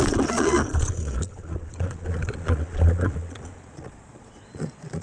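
FPV quadcopter crashing into conifer branches: a sudden loud crash, then a jumble of knocks and rustling as it tumbles through the tree, fading over about four seconds, with a couple of small knocks near the end.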